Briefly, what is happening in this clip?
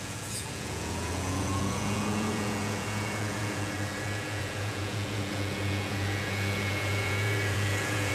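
Gravely zero-turn mower's engine running steadily.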